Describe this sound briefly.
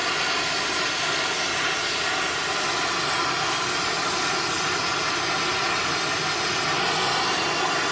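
Oxy-acetylene Fusewelder torch burning with a big neutral flame: a loud, steady rushing hiss, held on while a hardfacing rod is melted onto a preheated steel part.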